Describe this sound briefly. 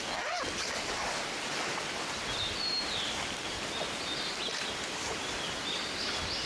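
Japanese green woodpecker excavating its nest cavity with its beak: irregular short rasping scrapes of bill on wood.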